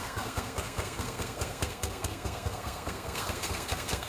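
Miniature steam traction engines passing close by, their engines running with a rapid, regular beat of several strokes a second.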